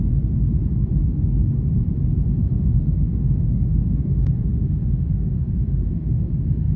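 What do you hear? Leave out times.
Passenger jet cabin noise heard at a window seat: a loud, steady low rumble of engines and airflow as the airliner lands and taxis.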